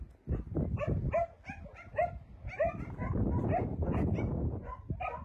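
Several dogs barking excitedly, many short barks in quick succession, over a rough rushing noise that swells from about a half to four and a half seconds in.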